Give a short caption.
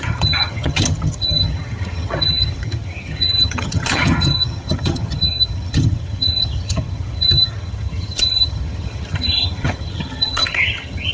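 Pliers and wire ends clicking, knocking and scraping against the metal terminals and plastic bodies of miniature circuit breakers as the wires are loosened and pulled free, in irregular sharp clicks with short scratchy rattles between them.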